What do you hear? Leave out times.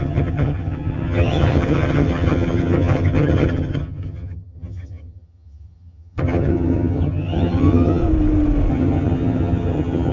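Onboard sound of a Traxxas Slash 2wd 1/10-scale electric RC truck driving: a motor and gear whine that rises and falls with the throttle, dropping away sharply a few times as the throttle is let off, over a steady rush of tyre and wind noise.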